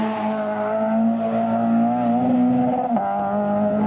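Citroën C2 rally car's engine held at high revs with a steady pitch, easing off briefly a little past three seconds in. The sound cuts off abruptly near the end.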